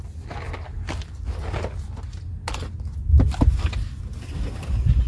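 Food packages and cardboard boxes being handled and set down on a shelf of a wooden cabinet: scattered rustles and light knocks, a cluster of them a little past the middle, over a steady low rumble.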